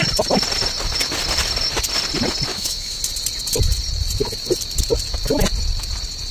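Insects calling in a steady high trill, with a second pulsing call that stops about two and a half seconds in. Under them, a plastic sheet rustles and knocks softly as it is pulled out and laid on a concrete floor.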